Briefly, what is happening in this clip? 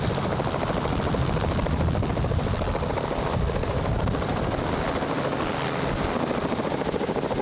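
Supercar engines in a drag race.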